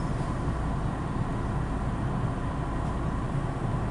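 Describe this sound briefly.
Hanshin Namba Line electric train running, heard from inside the front car: a steady rumble of wheels on rail.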